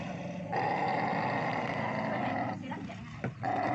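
Mating village dogs growling in two long, drawn-out stretches, with a short break about three seconds in.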